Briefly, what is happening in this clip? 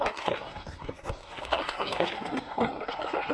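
Shallow creek water splashing and sloshing in short, irregular strokes as the submerged grass roots of the bank are stirred up against a dip net to flush out aquatic insects.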